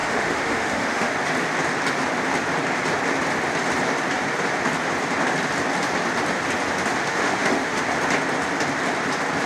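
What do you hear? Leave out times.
Heavy rain falling steadily: an even hiss of rain with scattered sharp drop ticks.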